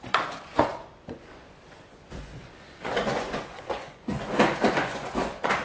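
Plastic packs of jig heads knocked down onto a wooden table twice, then a run of rustling and crinkling plastic packaging as items are pulled out of a cardboard box.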